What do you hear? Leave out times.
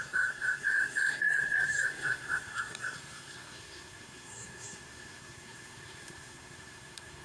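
Forest birds calling over a steady high insect drone.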